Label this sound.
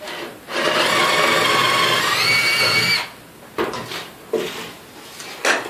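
drill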